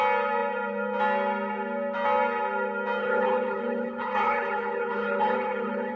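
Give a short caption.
Church bells of the Freudenstadt Stadtkirche's seven-bell peal ringing.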